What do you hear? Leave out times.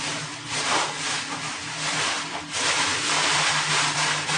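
Water running from a bathroom tap into the sink, with an uneven rubbing, scrubbing texture as hands work under it; it starts and stops sharply.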